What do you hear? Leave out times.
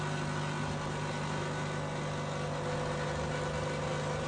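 Quick Mill Rubino espresso machine's vibratory pump humming steadily while it pulls an espresso shot.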